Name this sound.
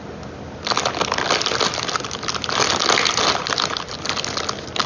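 plastic wrapper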